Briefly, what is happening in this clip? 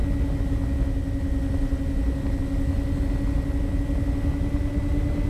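Twin electric motors and propellers of a MyTwinDream FPV model plane running at a steady cruise, a constant droning hum heard from the onboard camera with wind rushing over the microphone.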